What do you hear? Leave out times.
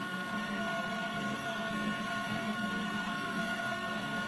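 Colchester lathe running under power with a steady whine of several tones while a carbide insert turns a 4140 steel test bar.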